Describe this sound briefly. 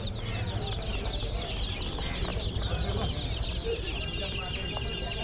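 A crowd of baby chickens (chicks) packed into netted baskets, peeping all at once: a dense, continuous chorus of short, high, downward-sliding cheeps.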